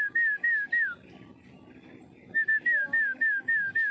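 A bird singing a phrase of about six clear, whistled notes, each slurring downward and the last falling furthest, then repeating the same phrase after a short pause.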